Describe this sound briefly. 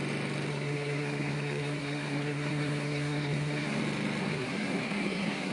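Model alpha-type Stirling engine running steadily, a mechanical hum whose pitch wanders a little, over the steady hiss of its alcohol burner.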